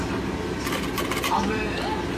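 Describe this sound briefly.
A few light metal clicks and taps as a flat dalgona press and a wire cookie cutter are handled on a metal tray, stamping a chick shape into the soft sugar candy.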